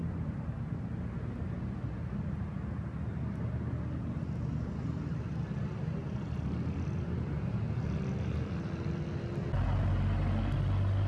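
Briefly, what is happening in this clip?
Heavy diesel trucks' engines running as they drive past, a steady low drone.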